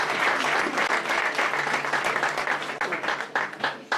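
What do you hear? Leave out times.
Audience applauding.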